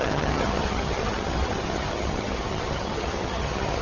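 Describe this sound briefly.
Shallow woodland stream rushing over rocks.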